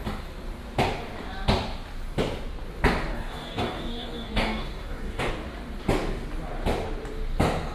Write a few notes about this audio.
in the station platform, Frog sound